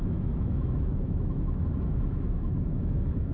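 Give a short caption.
Steady engine and road noise of a Nissan being driven.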